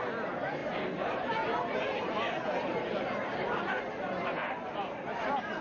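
Crowd chatter: many people talking at once in a large, crowded room, a steady babble of overlapping conversation.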